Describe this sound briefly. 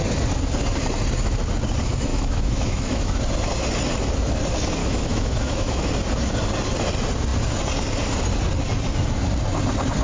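Double-stack container well cars and trailer-carrying flatcars of a freight train rolling past, a loud, steady noise of steel wheels running on the rails.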